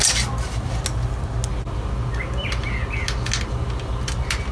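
Small clicks and ticks of needle-nose pliers and a steel shift cable being handled at a bicycle frame, with one sharper click about a quarter second in. Birds chirp faintly in the background.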